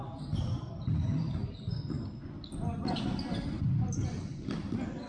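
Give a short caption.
Futsal ball being kicked and bouncing on a hard indoor court, with shoes squeaking on the floor and players calling out, all echoing in a large hall.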